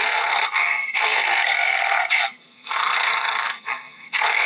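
Gorilla giving harsh, breathy rasps, four in about five seconds, each lasting about a second, with one short sharp sound about halfway through.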